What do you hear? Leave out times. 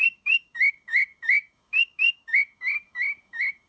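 Cockatiel singing.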